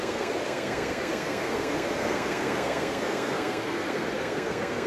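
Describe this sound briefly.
Sea surf washing onto a sandy beach.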